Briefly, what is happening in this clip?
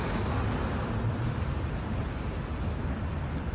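Road traffic passing along a city street.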